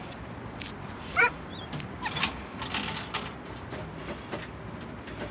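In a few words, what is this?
dog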